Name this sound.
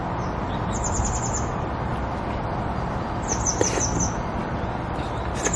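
bird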